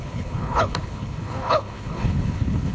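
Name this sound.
goose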